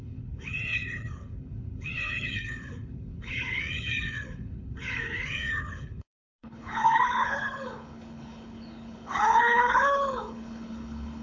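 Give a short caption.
Domestic cats meowing.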